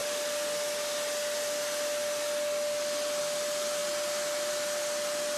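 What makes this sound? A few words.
vacuum cleaner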